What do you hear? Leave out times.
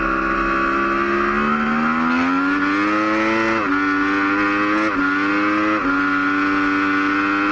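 Onboard sound of a Yamaha R1 superbike's crossplane inline-four engine at race pace. The engine pitch climbs through quick upshifts.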